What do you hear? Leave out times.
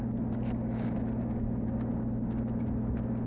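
HO-scale McKinley Explorer model train running past close by.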